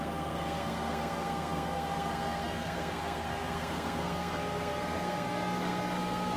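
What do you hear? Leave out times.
John Deere 325G compact track loader running at high engine speed with its FAE forestry mulching head spinning free: a steady mechanical drone with a whine that slowly rises in pitch as it grows louder.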